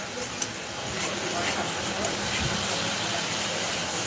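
A steady low hum of room noise, with faint talk in the background.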